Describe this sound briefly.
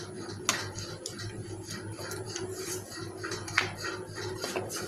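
Kitchen knife cutting through set fudge and tapping on a plastic cutting board: faint, irregular taps.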